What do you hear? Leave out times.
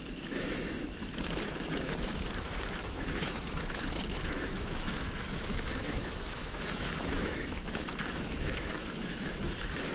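Mountain bike riding fast down a dry dirt singletrack: the tyres run steadily over packed dirt and loose small stones, with wind rushing over the camera microphone.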